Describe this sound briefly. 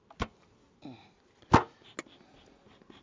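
A handful of sharp knocks and clicks from a plastic beehive lid being lifted off and set down.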